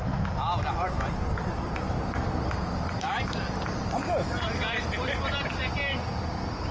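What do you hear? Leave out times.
Outdoor cricket-field ambience: a steady low rumble of wind on the microphone.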